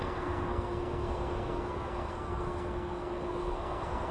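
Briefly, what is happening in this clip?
Steady rush of passing road traffic mixed with wind buffeting the microphone of a moving bicycle.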